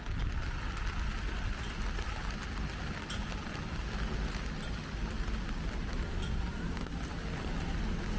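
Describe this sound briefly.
Steady rain falling, with a low, steady rumble underneath and a few sharp ticks of drops.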